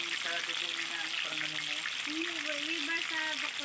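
Tilapia pieces deep-frying in hot oil, the oil sizzling and crackling steadily.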